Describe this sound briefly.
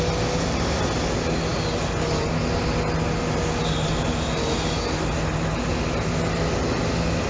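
RC hydraulic excavator running as it digs: a steady mechanical hum from its pump and motor, with a whine that wavers slightly in pitch as the arm works.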